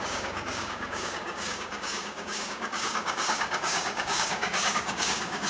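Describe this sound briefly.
Steam locomotive hauling a passenger train and drawing closer, its exhaust beats coming steadily and regularly and growing louder, with steam hissing from around the cylinders.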